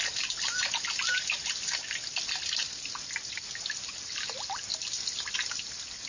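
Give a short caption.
Water trickling and dripping steadily, with many small drops ticking.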